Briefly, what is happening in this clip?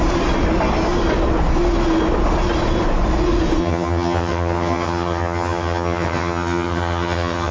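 Covered hopper cars of a freight train passing close by at speed: a steady rumble of steel wheels on rail, with even clicking of the wheels over the rail joints and a steady tone underneath.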